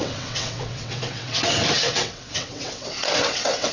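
A plastic food container being handled and its lid fitted on, with rustling and light plastic clatter in two short spells. A low steady hum sounds in the first half.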